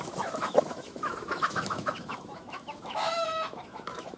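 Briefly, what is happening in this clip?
Chickens clucking and calling.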